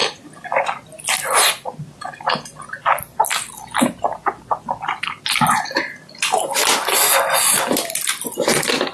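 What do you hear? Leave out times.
Oily chilli-oil noodles being slurped into the mouth in several loud, wet sucking bursts, with chewing and small clicks in between.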